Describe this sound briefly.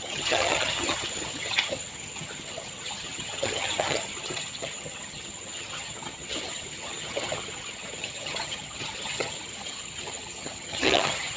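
Small river waves lapping at a muddy bank.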